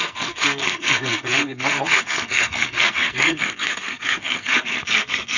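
Hand saw cutting through a green bamboo pole, a steady run of quick back-and-forth strokes at about four to five a second.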